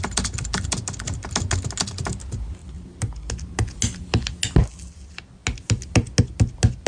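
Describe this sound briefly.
Blue clear slime topped with white cloud slime being pressed and scooped with a metal spoon, giving off a run of sharp clicking pops.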